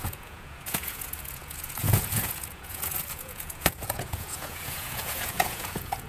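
Cardboard delivery boxes being handled and set down: scattered knocks and rustling, with a low thump about one and a half seconds in and a sharp knock about three and a half seconds in.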